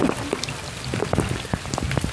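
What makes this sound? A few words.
rain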